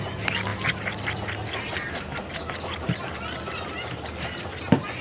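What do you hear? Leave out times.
Plastic spatula stirring a runny ube batter of egg, margarine and condensed milk in a bowl: soft wet sloshing and small clicks over a low steady hum.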